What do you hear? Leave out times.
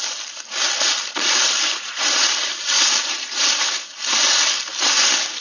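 Footsteps through last year's dry fallen leaves at a steady walking pace.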